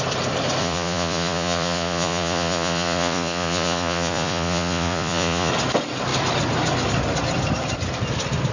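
John Deere 5045D tractor's three-cylinder diesel engine running steadily while it pulls and drives a Green System RB0311 round baler, with the baler's mechanism clattering rapidly and continuously as it picks up straw.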